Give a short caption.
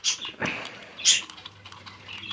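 Clear plastic quartz travel alarm clock being handled while its hands are wound forward by the setting knob: scattered irregular plastic clicks and squeaks.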